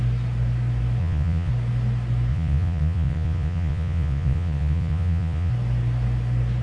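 A steady low hum with a faint hiss over it, unchanging throughout, with no other events.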